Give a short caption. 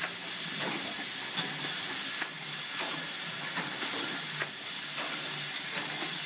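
Hang 150-08 automatic double-head ring-binder riveting line running: a steady hiss over a dense clatter of small clicks and knocks from the feeding and riveting mechanisms.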